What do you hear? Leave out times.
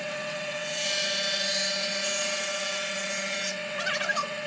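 Marunaka thickness planer running with a steady whine, the rushing noise of its cutterhead swelling in stretches as boards feed through, with a couple of brief squeaks.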